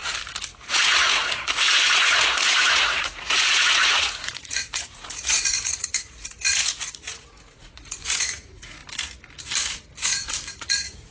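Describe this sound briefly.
Thin plastic packaging crinkling and rustling in irregular bursts as it is pulled off new kitchen knives and a peeler, with occasional light clinks of metal utensils.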